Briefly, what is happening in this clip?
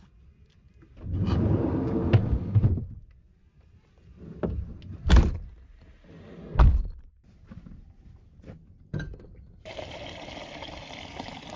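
Camping gear being handled and set down: a string of knocks, thuds and clatter as panels, bottles and stove parts are moved around.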